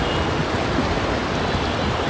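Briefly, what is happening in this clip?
Steady rush of the Ganges river's flowing water.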